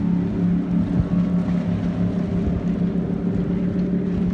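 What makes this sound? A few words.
boat engine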